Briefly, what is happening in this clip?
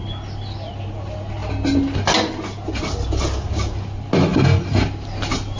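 An aluminium cooking pot and its metal lid clanking as they are handled.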